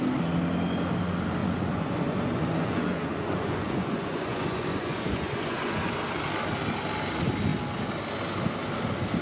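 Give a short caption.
Diesel bus engines running at a bus station. An Alexander Dennis Enviro200 single-decker pulls away, its engine note rising as it moves off, while other buses idle.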